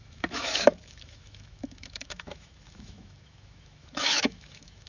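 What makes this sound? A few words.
food scooping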